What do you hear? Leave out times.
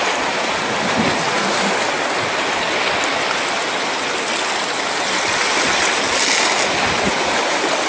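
Ocean surf on a beach.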